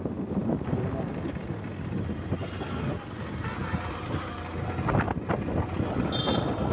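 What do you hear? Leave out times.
Wind buffeting the microphone on a moving motorcycle, with the bike and road noise running underneath.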